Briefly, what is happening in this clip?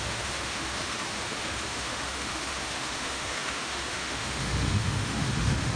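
Steady rain falling on garden foliage and paving, an even hiss.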